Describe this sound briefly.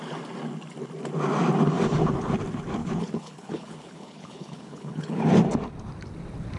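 Lake water sloshing and splashing right at the microphone, with wind noise.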